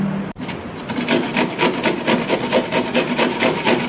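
Peeled white radish (mooli) grated on the fine holes of a stainless-steel box grater: a rhythmic rasping of quick, even strokes that starts about a second in.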